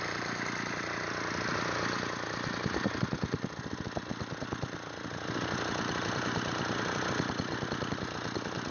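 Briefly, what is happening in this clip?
Yanmar KT30 small two-stroke engine running steadily with a fast, even firing rattle.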